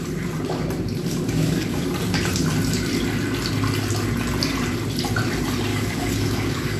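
Faucet running steadily into a sink partly filled with water, splashing as a cat is washed under it.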